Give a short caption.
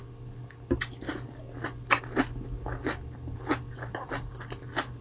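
A person chewing crunchy vegetables: a rapid, irregular run of sharp crunches throughout, over a faint steady low hum.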